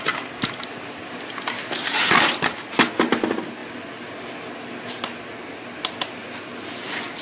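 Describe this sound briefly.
Handling noises from a plastic bicycle helmet: scattered clicks, taps and rubbing as hands press at its clip-in LED light and turn the helmet over.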